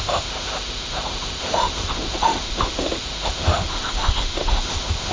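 A bullmastiff puppy and a Labrador puppy play-fighting, with short, irregular growls and vocal noises as they wrestle.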